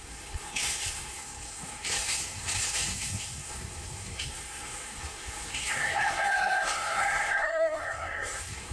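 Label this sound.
rooster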